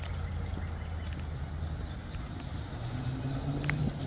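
Car engine running nearby as a low steady hum. A second, higher hum comes in about three seconds in.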